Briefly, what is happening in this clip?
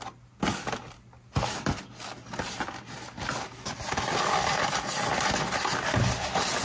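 Plastic toy packaging being opened and unwrapped by hand.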